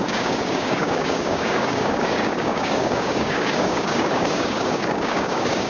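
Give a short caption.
Airflow buffeting the microphone of a wing-mounted camera on a hang glider in flight: a steady low rushing rumble.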